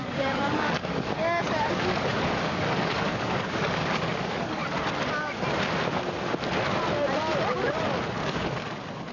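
Storm wind and heavy rain on a hut's cloth covering: a loud, steady noise that eases near the end. Girls' voices speak faintly under it.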